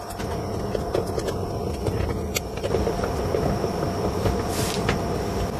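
Small hand screwdriver driving tiny screws through a metal hinge into plywood: a few scattered short clicks and scrapes, over a steady low hum.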